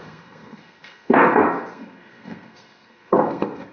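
Slotted wooden blocks being set down and knocked into place on the plywood floor of a box: a pair of sharp wooden knocks about a second in, the loudest, and another pair near the end.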